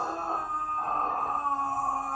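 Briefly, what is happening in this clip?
A human voice making long, held wailing moans without words.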